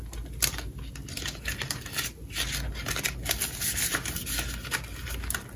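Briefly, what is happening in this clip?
Paper banknotes rustling and a clear plastic binder pouch crinkling as a stack of cash is handled and slid into it, with many small irregular ticks and taps.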